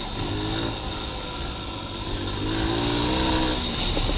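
Dirt bike engine on the move, revving up as the throttle opens: pitch rises briefly near the start, then climbs again for about a second from two and a half seconds in before dropping back.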